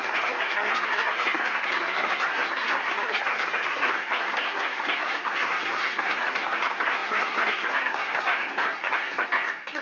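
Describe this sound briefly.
Audience applauding.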